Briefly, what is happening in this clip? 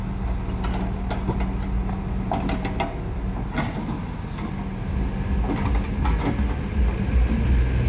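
Bull backhoe loader's diesel engine running steadily under load while it digs, with a few sharp knocks scattered through.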